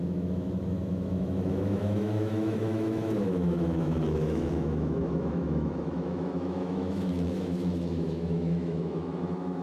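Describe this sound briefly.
Several speedway motorcycles' single-cylinder engines revving and running together, their pitch rising and falling.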